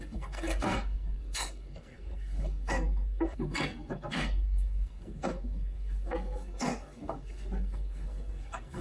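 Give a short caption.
Irregular light plastic clicks and taps as fingers swing and knock the small hinged stall gates of a plastic toy horse stable, with a few sharper clacks among them. A steady low hum runs underneath.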